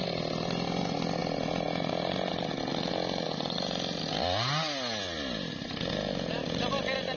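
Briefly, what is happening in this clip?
Two-stroke chainsaw cutting into a teak trunk near full throttle.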